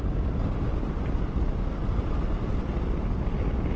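Triumph Tiger 800's three-cylinder engine running steadily at cruising speed, with a constant rush of wind and road noise on the microphone.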